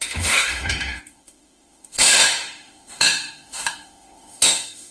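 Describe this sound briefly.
Steel spatula scraping across an iron dosa tawa and clinking against a ceramic plate as toasted sandwiches are moved onto the plate.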